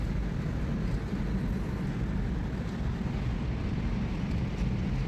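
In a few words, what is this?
vehicle horn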